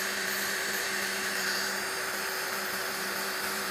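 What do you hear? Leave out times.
Electric nail drill (e-file) running at a steady pitch, its bit grinding gel off a fingernail for a fill-in removal. The hum holds steady while the grinding hiss changes tone a few times.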